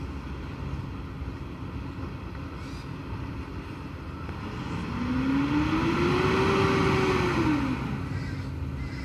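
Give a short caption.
Volvo recycling truck's diesel engine running at low revs.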